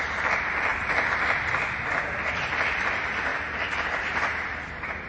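Applause from spectators: many hands clapping, dying away about four and a half seconds in.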